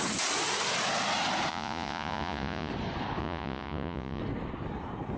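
Shoulder-fired anti-aircraft missile launching: a sharp blast, then the rocket motor's loud hiss fading gradually over a few seconds as the missile flies away.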